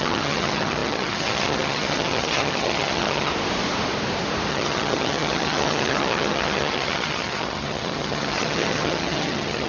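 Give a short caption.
Aegean Sea surf breaking and washing up a sandy beach.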